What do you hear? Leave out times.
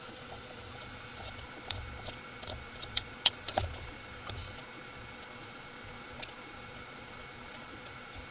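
Boning knife and raw beef worked on a plastic cutting board: scattered light clicks and taps as the blade and meat meet the board while sinew is trimmed off, over a steady hum.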